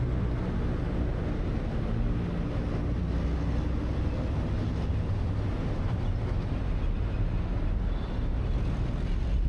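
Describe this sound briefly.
Busy city street traffic: vehicle engines running in a steady rumble.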